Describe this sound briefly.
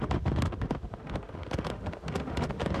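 Strong storm wind and rain buffeting the microphone on a chase vehicle, with many sharp taps and gusts.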